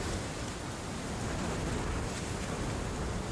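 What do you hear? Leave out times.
Heavy rain falling on papaya leaves and nearby surfaces, a steady hiss.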